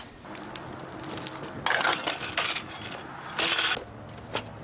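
BMX bike rattling and scraping on concrete, with short knocks and two louder bursts of harsh scraping noise about two seconds in and again past three and a half seconds.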